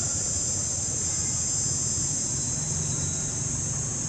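Steady, high-pitched insect chorus droning without a break, over a low, steady rumble.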